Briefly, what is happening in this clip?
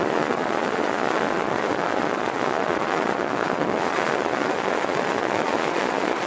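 Steady wind and road noise from a moving car, rushing over the microphone of a camera mounted outside the car.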